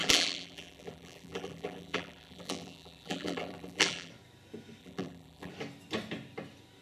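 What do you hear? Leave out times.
Irregular metallic clicks, knocks and clanks of a cutter V-belt being worked into a ride-on mower's deck pulley and belt guides by hand, with the pulley shifting and metal parts knocking together.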